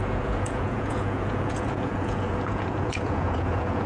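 Eating by hand: a few faint clicks and smacks as fingers gather rice and the mouth chews, over a steady background hum.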